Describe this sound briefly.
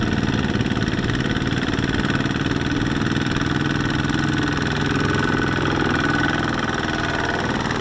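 Two-wheel walking tractor's single-cylinder diesel engine chugging under load as it hauls a loaded trailer through deep mud. The sound changes abruptly a few times.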